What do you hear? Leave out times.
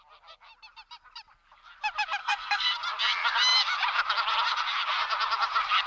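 A flock of greylag geese honking, with many calls overlapping.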